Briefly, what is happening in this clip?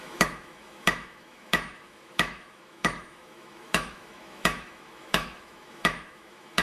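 Hand hammer striking red-hot steel on an anvil.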